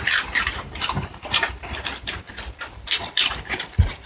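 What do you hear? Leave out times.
Shiba Inus chewing raw cabbage leaves, irregular crisp crunches and tearing.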